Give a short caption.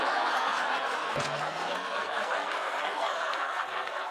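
Studio audience laughing and applauding in response to a stand-up punchline.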